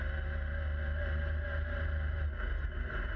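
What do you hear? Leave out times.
Yamaha YXZ1000R SS side-by-side's three-cylinder engine running steadily under way, heard from inside the open cabin with steady wind and road noise. The engine note wavers gently up and down as the throttle changes.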